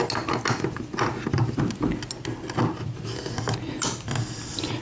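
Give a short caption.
Irregular small metal clicks and taps.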